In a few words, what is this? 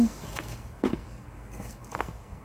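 plastic bag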